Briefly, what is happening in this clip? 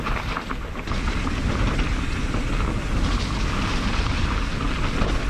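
A 2019 YT Capra carbon mountain bike riding down a dirt trail, recorded on a GoPro on the rider or bike.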